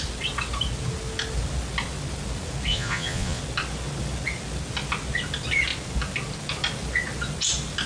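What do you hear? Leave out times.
Pet budgerigars chattering: an irregular stream of short chirps, clicks and squeaks.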